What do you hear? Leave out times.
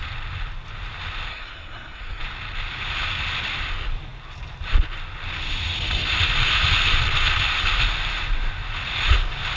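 Mountain bike riding down a dirt trail as heard on an action camera: wind buffeting the microphone over the hiss of tyres on dirt and the rattle of the bike, with a couple of sharp knocks over bumps.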